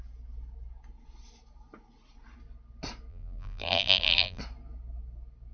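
A woman's brief cough-like vocal sound about three and a half seconds in, preceded by a couple of faint clicks, over a low steady hum.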